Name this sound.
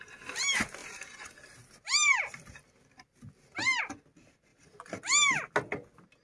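kitten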